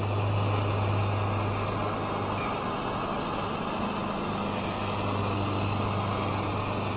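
Handheld propane torch burning steadily with a continuous rushing flame, held on an oak pallet-wood strip to scorch and darken it.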